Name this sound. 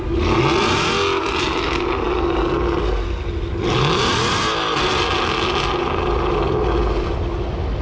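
car exhaust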